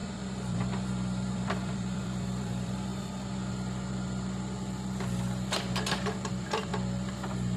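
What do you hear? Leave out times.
Case backhoe loader's diesel engine running under working load.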